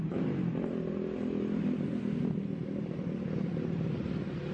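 Motor vehicle engine, likely a motorcycle, running close by in a steady low drone, part of the busy road traffic beside the stall.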